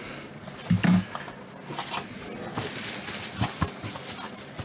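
Handling of a hard plastic card holder: a sharp double knock about a second in, then scattered light taps and soft rustles.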